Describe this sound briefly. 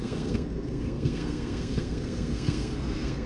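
Wind buffeting the microphone, a steady low rumble.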